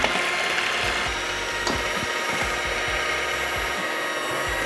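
Electric hand mixer running steadily, its beaters whirring through cake batter in a stainless steel bowl, with a few light knocks.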